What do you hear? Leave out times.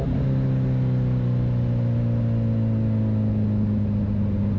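Honda CB1000R's inline-four engine running under way at cruising speed.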